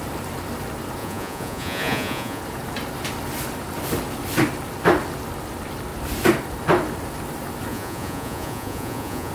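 Pork, potato and onion stew in gravy simmering in a pan, a steady bubbling, broken by four sharp knocks in two pairs about halfway through.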